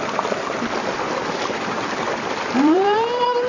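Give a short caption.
Steady rush of a running stream, with a woman's voice over it.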